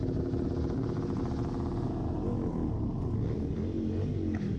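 Motorcycle engines running at low road speed, the nearest one loud and steady, its engine note wavering and shifting from about halfway through.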